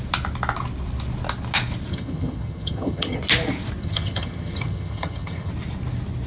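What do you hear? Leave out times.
Gloved hands handling a plastic StatLock catheter securement device: scattered small clicks and crinkles.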